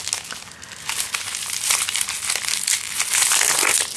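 Clear plastic wrapping around a small tube crinkling as it is handled and turned over, in irregular crackles that grow denser after about a second.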